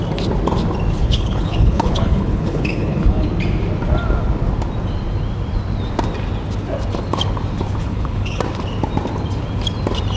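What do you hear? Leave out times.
Tennis ball bouncing on a hard court and struck by rackets: a scatter of short sharp knocks over a steady low rumble, with faint distant voices.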